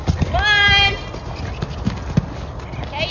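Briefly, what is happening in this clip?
Horse cantering on sand arena footing.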